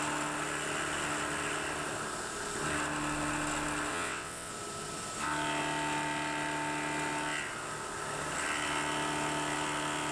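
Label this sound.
milling machine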